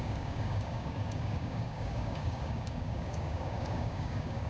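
Steady low rumble and running noise of a moving express train, heard from inside its passenger coach.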